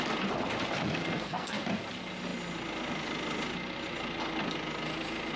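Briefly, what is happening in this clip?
Terex 760 backhoe loader's diesel engine running under working load, its pitch shifting as the arm and bucket move, with repeated crashes and clatter of wood and sheet-metal debris as a mobile home is torn down.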